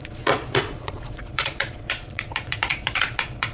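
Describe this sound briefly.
A metal spoon stirring a thick mayonnaise-and-ketchup sauce in a glass bowl, clinking against the glass in rapid runs of taps with a few short pauses, over a faint steady hum.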